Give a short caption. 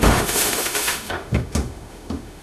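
Light knocks and clatter of kitchen things being handled.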